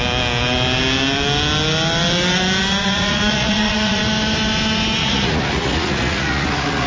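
Two-stroke KZ shifter kart engine heard onboard, accelerating with its pitch climbing steadily for about six seconds, then dropping sharply and climbing again near the end. Other karts' engines run close by.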